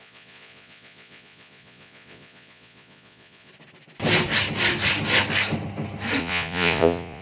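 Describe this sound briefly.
Handsaw crosscutting a thick timber block by hand, rasping back and forth through the wood.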